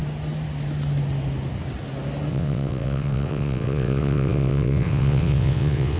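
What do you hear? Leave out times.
A motor vehicle's engine on the road, its note rising and falling several times as it approaches.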